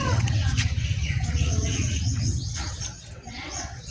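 Birds chirping over a low, steady rumble that fades away about three seconds in.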